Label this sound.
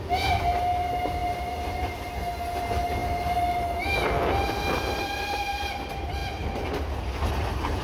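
train whistle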